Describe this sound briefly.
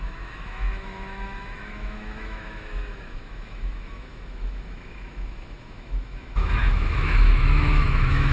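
Snowmobile engines running.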